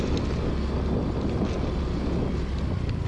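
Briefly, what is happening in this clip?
Scooter engine running steadily under way, with wind buffeting the microphone and a few light clicks and rattles.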